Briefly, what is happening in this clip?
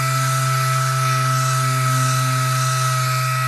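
Compressor-driven random orbital sander running against painted van bodywork, a steady whine with an airy hiss. The pitch dips briefly as it starts and settles.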